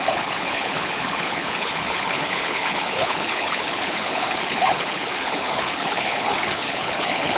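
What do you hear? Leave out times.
Small waterfall cascading over granite boulders: a steady rush of water.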